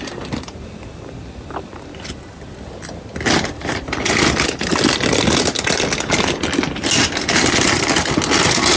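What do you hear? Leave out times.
Clear plastic accessory bags crinkling and rustling as hands rummage through them in a hard case.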